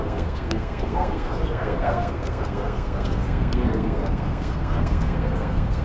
Muhlenberg College, West Chew Street, Allentown, PA, USA - In the Red Door
Muhlenberg students studying for finals in a study space the student union.